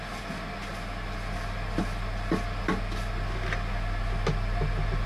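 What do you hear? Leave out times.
A few light, sharp taps and clicks as metal swarf is brushed off the top of a fuse board into a dustpan.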